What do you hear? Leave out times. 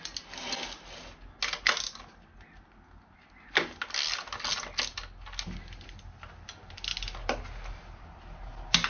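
A socket ratchet clicking in runs of quick, evenly spaced clicks as the bolts holding a motorcycle's rear-set bracket to the frame are undone, with handling knocks in between.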